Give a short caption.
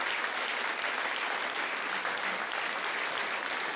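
An audience applauding: many hands clapping in a dense, steady stream throughout.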